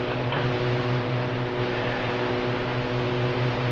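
Steady electrical hum with a layer of hiss, the background noise of an old 1960 television recording, with a faint tick about half a second in.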